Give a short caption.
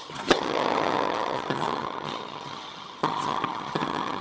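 Tennis balls being struck and bouncing, sharp echoing pops at irregular intervals.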